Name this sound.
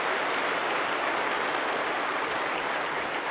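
audience applause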